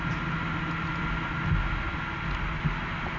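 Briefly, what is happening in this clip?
Steady low hum in the background.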